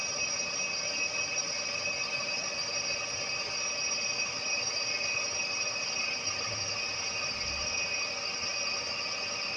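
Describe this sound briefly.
Metal lathe taking a facing cut across a spinning aluminium pulley blank, the tool feeding in toward the centre. It gives a steady high-pitched squealing whine made of several tones, which slowly gets quieter as the cut goes on.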